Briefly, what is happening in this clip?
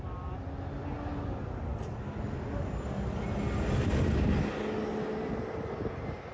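A city route bus driving past close by.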